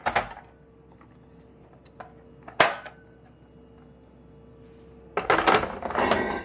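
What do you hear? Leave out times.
Clicks and rattles of an espresso machine's drip tray and its stainless steel grate being handled and fitted together.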